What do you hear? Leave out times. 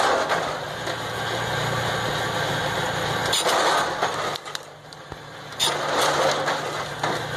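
MB trac 1000 tractor's six-cylinder diesel running steadily, powering a Vimek G30 processor head as it feeds and delimbs a pine stem.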